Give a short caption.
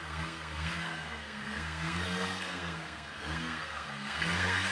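A motor engine running, its pitch rising and falling.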